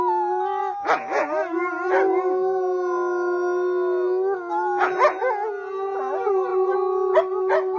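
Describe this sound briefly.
Several large wolf-like canines howling together in chorus, long overlapping held notes at different pitches, with a child howling along. Bursts of short yips break in a few times.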